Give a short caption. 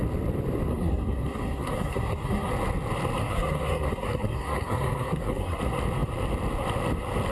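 Loud, steady wind rush buffeting the microphone of a handlebar-mounted camera on a road bike moving at speed.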